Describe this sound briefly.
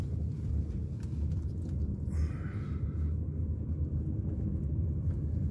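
Steady low rumble of a car driving slowly on a paved road, heard inside the cabin: engine and tyre noise.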